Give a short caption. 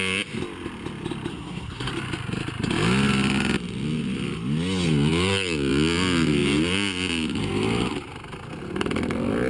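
Dirt bike engines revving up and down again and again as the bikes accelerate and brake through turns.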